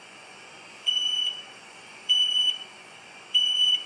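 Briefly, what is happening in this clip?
BX616 portable gas detector's buzzer beeping as its power button is held through the shutdown countdown.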